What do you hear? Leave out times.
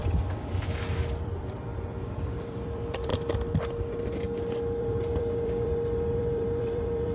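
Metal hand tool clinking on the bolts of a Volvo VNL's crankcase oil separator as they are worked loose.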